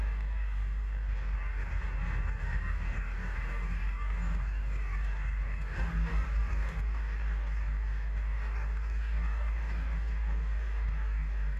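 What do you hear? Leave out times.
Snowmobile engine running under way, with a constant deep rumble of wind on the microphone.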